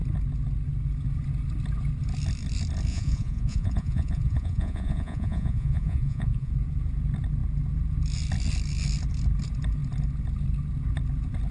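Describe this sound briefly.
A boat's engine running with a steady low rumble, heard from on board.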